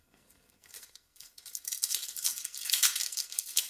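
Foil wrapper of an Upper Deck hockey card pack crinkling and tearing as it is handled and ripped open, getting louder and denser over the last two seconds. A single short tap comes just after the start.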